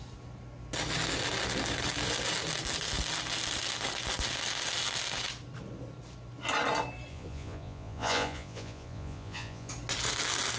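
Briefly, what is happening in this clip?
Flux-core MIG welding arc from a Harbor Freight Titanium MIG 140: a steady crackling sizzle in three runs of welding.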